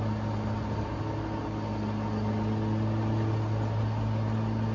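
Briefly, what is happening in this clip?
Kawasaki FX730V V-twin engine of an Exmark Lazer Z E-Series zero-turn mower running steadily while mowing, a loud, even drone that swells and eases slightly.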